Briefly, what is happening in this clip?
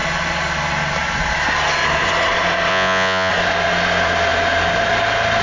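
A small electric blower whirring steadily.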